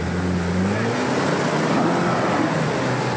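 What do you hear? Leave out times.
New-generation Land Rover Defender's engine revving up and down as it drives through deep muddy water, with water and mud splashing under the tyres.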